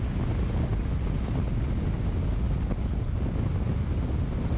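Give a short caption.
Steady rushing wind noise on the microphone with a low rumble underneath, even throughout with no distinct events.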